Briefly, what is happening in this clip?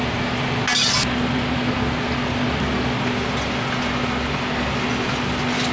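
Dishes and utensils clinking a few times.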